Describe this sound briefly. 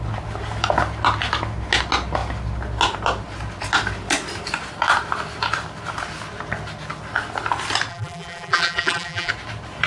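A sheet of printed paper being folded and creased by hand into an origami boat: irregular crisp crinkles and rustles as it is pressed and flattened.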